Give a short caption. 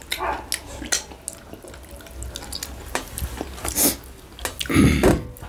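Fingers being licked and sucked clean after eating by hand: a string of small wet smacking clicks.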